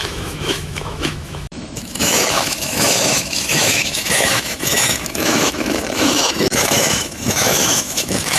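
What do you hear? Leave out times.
Close-miked crunching of soft shaved ice and freezer frost being bitten and chewed, one irregular crunch after another.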